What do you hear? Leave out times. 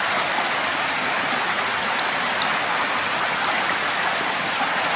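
Steady rain falling in a forest: an even hiss with a few louder single drops.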